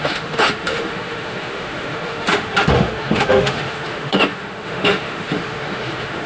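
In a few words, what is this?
kitchen utensils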